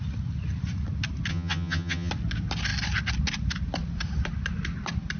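Wooden pestle pounding rapidly in a small mortar bowl: quick, even knocks, about six or seven a second, starting about a second in, over a steady low rumble.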